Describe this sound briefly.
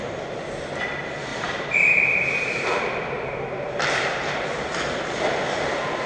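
Ice hockey game sounds in an indoor rink: a steady hum of arena noise and skating.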